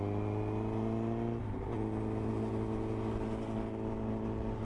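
Honda CBR Fireblade's inline four-cylinder engine accelerating under the rider. The pitch climbs, breaks briefly about one and a half seconds in at a gear change, then pulls on steadily.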